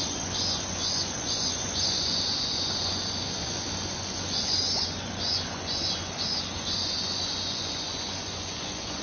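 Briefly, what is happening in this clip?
Cicadas calling in summer trees: a steady high-pitched shrill.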